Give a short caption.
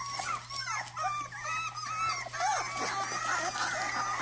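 Several young Rottweiler puppies whining and squealing at once: many short, thin, high cries that bend up and down and overlap. A steady low hum runs underneath.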